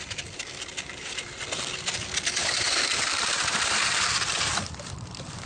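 Footsteps crunching through dry fallen leaves, growing louder as they approach and loudest from about two and a half to four and a half seconds in, then stopping suddenly.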